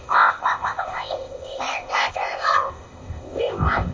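Children's high voices calling out in play, several short overlapping calls rather than clear words.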